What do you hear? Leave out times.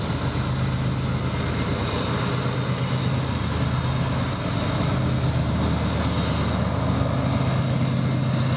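Diesel-electric freight locomotives working hard under load, with a deep, uneven engine throb. A steady high-pitched squeal comes from the wheel flanges grinding through the tight curve, over the rumble of the train rolling past.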